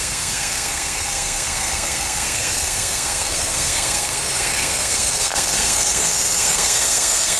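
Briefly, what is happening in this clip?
Gauge 0 model train, a Metropolitan LMS Jubilee locomotive about 30 years old hauling 2-rail MTH coaches, running on track: the motor's steady hum and the rumble of wheels on rail.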